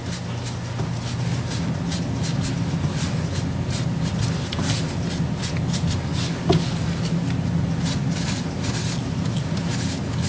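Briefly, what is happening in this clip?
Stamping sponge dabbing and rubbing ink onto cardstock in quick strokes: a dense run of soft scratchy taps.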